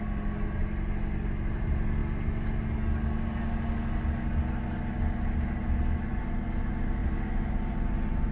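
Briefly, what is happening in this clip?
JCB Fastrac 155 tractor's diesel engine running steadily at an even pitch, heard from inside the cab while it pulls a heavy trailer loaded with an excavator.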